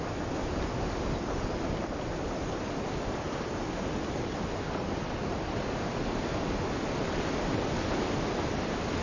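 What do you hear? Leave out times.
Steady storm ambience of rain and wind, an even rushing wash with no distinct single events.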